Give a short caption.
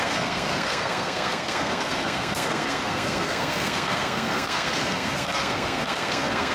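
Passenger coaches behind two Class 50 diesel locomotives rolling past close by and into a tunnel: a steady, loud clatter of wheels over the rail joints, mixed with the diesel locomotives working hard ahead in the smoky tunnel.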